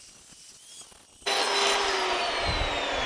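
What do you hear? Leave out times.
Angle grinder working over the cast-iron frame of an arbor press, its high whine wavering as the disc bears on the metal.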